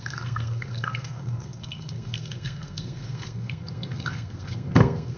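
Ragi milk being squeezed by hand out of a cloth bag of ground ragi paste over a steel mesh strainer: small wet squelches and drips of liquid falling through, with one sharp knock about five seconds in.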